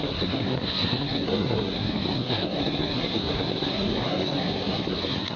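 Wind buffeting the microphone over small waves breaking and washing in the shallows: a steady rushing noise.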